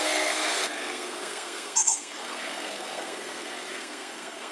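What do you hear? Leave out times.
Motor vehicle engines passing, their hum rising and fading in two long swells that cut off abruptly.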